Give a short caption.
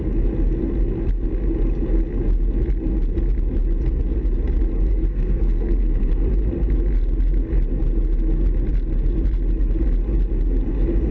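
Steady low rumble of wind buffeting and road vibration picked up by a camera mounted on a road bike's handlebars while riding in a group of cyclists.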